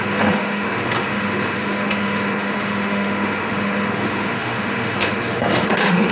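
Air fryer oven running with a steady fan hum, while a spatula clicks and scrapes against the wire rack under a pizza; a louder clatter of knocks about five and a half seconds in as the pizza is lifted and flipped.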